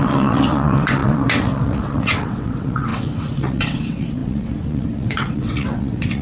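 A metal spoon scraping peanut butter out of a small glass jar into a glass mixing bowl, with a few light clicks of spoon against glass, spaced irregularly over several seconds.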